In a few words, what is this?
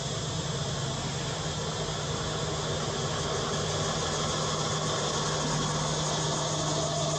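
engine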